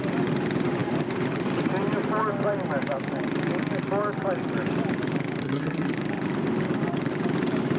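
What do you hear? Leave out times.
Go-kart engines running on a dirt track, rising and falling in pitch, mixed with spectators talking.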